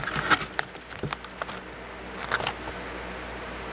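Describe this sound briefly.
A cardboard box's flaps being handled and pushed shut.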